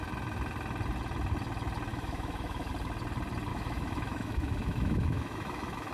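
Farm tractor's engine running steadily as the tractor moves with a tree root held in its front-loader grapple, with a brief louder swell about five seconds in.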